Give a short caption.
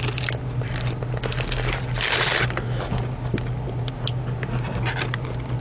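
Paper wrapper of a chicken burger crinkling and rustling in the hands, with soft chewing and small clicks.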